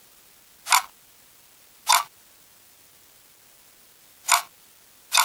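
Four single computer-mouse button clicks at uneven intervals, with near silence between them.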